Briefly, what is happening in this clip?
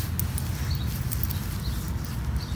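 Steady low outdoor rumble.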